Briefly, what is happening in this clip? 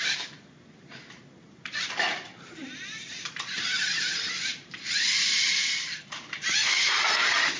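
Small remote-controlled kit robot driving: its electric motors whine while its metal parts rattle and clink. A couple of single knocks come first.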